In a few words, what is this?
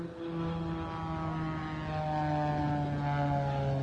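propeller plane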